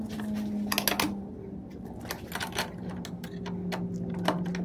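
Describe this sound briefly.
Bursts of rapid clicking and metallic clatter from hand tools and metal parts being worked while fasteners are fitted, over a faint low hum.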